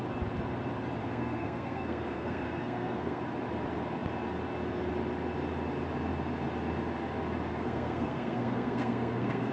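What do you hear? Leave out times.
Steady mechanical drone with a low hum and a faint high-pitched whine, unchanging throughout.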